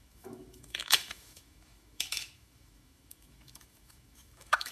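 Clear plastic slime container handled in the fingers, its compartments clicking and scraping as a lid is picked at: a sharp click about a second in, a short scrape a little past two seconds, and another click near the end.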